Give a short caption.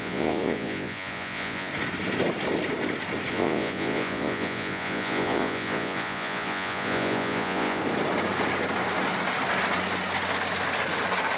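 Kubota DC-70 rice combine harvester's diesel engine and threshing machinery running steadily while cutting rice.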